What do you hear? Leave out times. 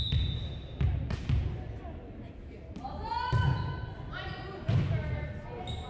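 Volleyball rally in a gym: a volleyball struck again and again by players' hands and forearms, sharp knocks that echo around the hall, with short high sneaker squeaks on the hardwood floor between hits.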